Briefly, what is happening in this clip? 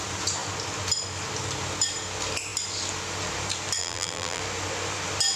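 Metal fork and spoon clinking against a ceramic bowl of instant noodle soup in frequent small taps, with noodle slurping, over a steady low hum.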